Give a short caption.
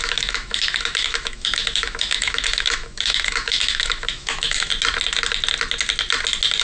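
Fast, continuous typing on a custom mechanical keyboard with lubed, filmed Gateron X linear switches in a full aluminium plate, no foam, and GMK doubleshot ABS keycaps.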